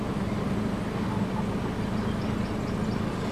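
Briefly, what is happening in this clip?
A vehicle engine idling with a steady low hum.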